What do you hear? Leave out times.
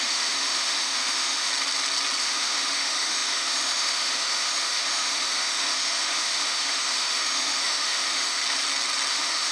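Metal lathe in back gear turning a welded-up steel tractor PTO gear part, the tool taking a steady cut under coolant. It gives an even, unchanging machining noise with several held tones through it.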